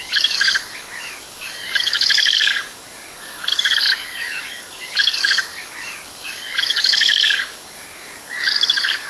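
Eurasian spoonbill calling: six short, rapidly pulsed rattling calls, spaced about a second or two apart, over a steady hiss.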